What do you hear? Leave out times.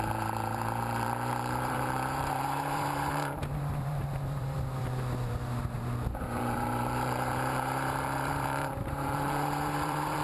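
Abarth 695 Biposto's turbocharged 1.4-litre four-cylinder through its Akrapovic exhaust, heard right at the tailpipe while driving. The exhaust note climbs in pitch through the gears, dropping sharply at each of about four upshifts.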